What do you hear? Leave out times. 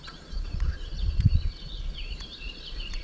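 Outdoor countryside ambience: birds chirping over a steady high-pitched insect buzz, with wind rumbling on the microphone.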